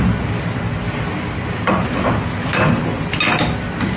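A few light metal knocks and clinks as a brake caliper bracket is handled and fitted against a car's front spindle and steering arm. They fall in the second half, the last two close together.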